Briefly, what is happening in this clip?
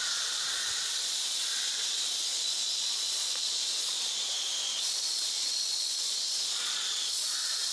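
Steady, high-pitched buzzing drone of an insect chorus.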